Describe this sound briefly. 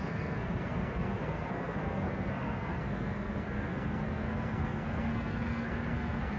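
Steady roar of airliner jet engines at taxi power.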